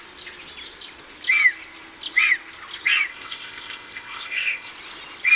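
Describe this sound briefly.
A mix of wild birds calling after a brief silence.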